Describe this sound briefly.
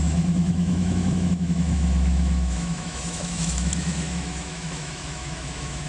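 Jeep CJ-6 rock crawler's engine running at low speed, pushed up in several long swells of throttle and eased back toward idle in between as it climbs a rock ledge.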